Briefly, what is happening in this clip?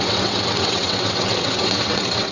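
Countertop electric blender motor running steadily with a high whine, blending a jar of frozen falsa berries, mint and water into juice.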